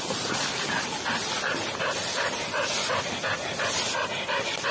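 Dog panting with its mouth open and tongue out, in quick, even breaths of about three a second.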